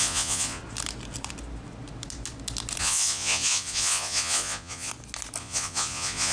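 Clear plastic sleeve crinkling as hands open it and work an enamel pin on its backing card out of it: a continual irregular crackle of many small clicks.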